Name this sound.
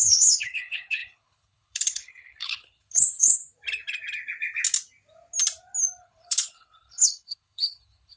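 flycatcher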